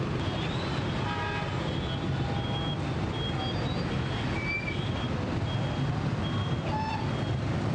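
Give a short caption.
Busy street traffic with steady engine and road noise, and motorbike and car horns tooting over and over throughout.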